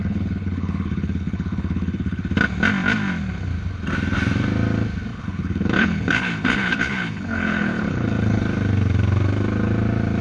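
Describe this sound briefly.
Sport quad's single-cylinder four-stroke engine revving up and down again and again under throttle, with short sharp clatter through it.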